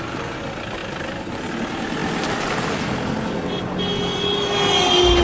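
A car driving close past on a busy street, its noise swelling. A high tone and a lower tone are held together for about a second and a half near the end.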